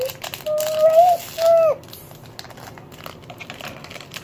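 Rapid small clicks and crinkles of small plastic toy pieces and foil wrappers being handled. In the first two seconds a child makes three short wordless hummed sounds.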